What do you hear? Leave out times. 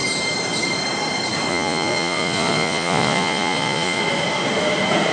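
Keisei 3000-series electric train standing at an underground platform, its equipment giving a steady high whine over a busy station bed.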